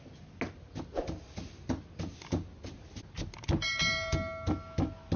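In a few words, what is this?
mortar and pestle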